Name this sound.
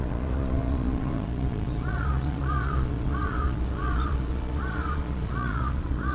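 bird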